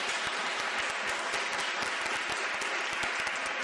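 Audience applauding: many hands clapping at once, steadily through the whole stretch.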